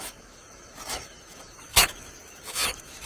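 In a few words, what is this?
knife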